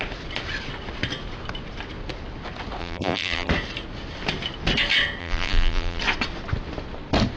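A bicycle tire being worked off the rim of a hub-motor wheel by hand: scattered clicks and rubbing of rubber against the rim and spokes. Louder knocks come about three seconds in, around four and a half seconds in, and near the end.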